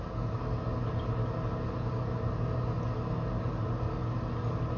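A steady low hum from a running motor or appliance, even throughout.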